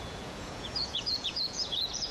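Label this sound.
animal calls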